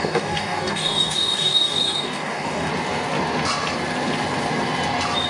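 Roller ice cream machine's motor-driven chilled drum turning with a steady running noise, a thin high squeal about half a second in lasting about a second, and a shorter squeal near the end.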